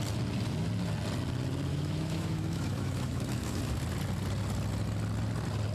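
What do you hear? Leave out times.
V8 demolition derby cars' engines running and revving, with the pitch rising and falling.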